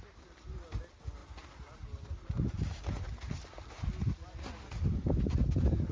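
Footsteps crunching and clattering irregularly over loose volcanic rock, with wind rumbling on the microphone. People's voices come in near the end.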